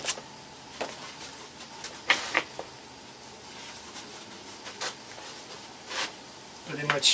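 A few scattered knocks and light metallic clinks as metal pipe parts are picked up and handled. A man starts speaking near the end.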